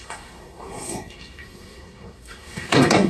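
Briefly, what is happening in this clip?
Two people eating sandwiches at a metal tray table: soft chewing and scattered small clicks of handling.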